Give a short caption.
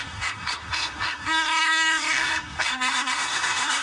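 Column of passing farm tractors with their diesel engines running and their horns honking.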